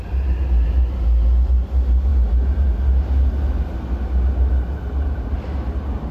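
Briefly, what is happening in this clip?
South Island Line S-Train accelerating out of the station.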